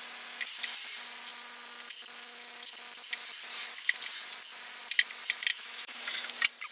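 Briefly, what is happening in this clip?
Wood pieces knocking and clicking as they are handled.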